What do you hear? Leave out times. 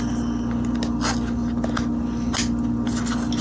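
Glossy catalogue pages being handled and turned.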